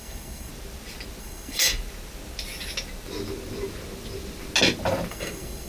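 Two sharp metallic clinks about three seconds apart, the second with a short ring, amid quiet handling of a chrome galley hand-pump faucet and its parts on a table.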